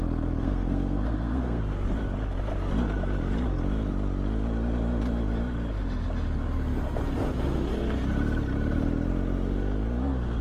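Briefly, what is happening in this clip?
Adventure motorcycle engine running while being ridden along an off-road trail, its pitch rising and falling with the throttle.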